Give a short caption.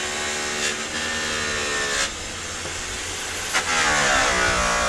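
Handheld electric polisher running against a semi-trailer's aluminium panel, cutting the metal with a polishing pad; its motor pitch rises and falls as it is pressed in and eased off.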